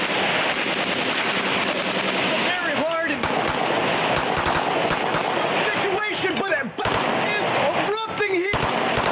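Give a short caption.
Heavy, close gunfire.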